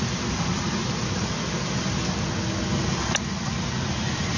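Steady low rumbling noise, with one sharp click about three and a half seconds in.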